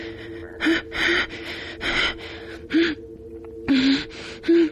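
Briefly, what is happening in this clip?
A woman gasping and choking for air.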